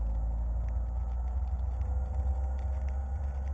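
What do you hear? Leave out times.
Car driving, heard from a GoPro mounted on its hood: engine note over a deep rumble.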